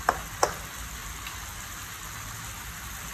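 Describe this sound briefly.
Noodles with beef and broccoli sizzling in a metal wok.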